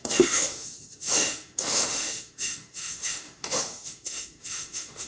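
A wooden spatula stirring and scraping dry-roasted vermicelli around a non-stick kadai, in repeated rasping strokes with a sharper knock about half a second in. The strokes get lighter and quicker in the last couple of seconds.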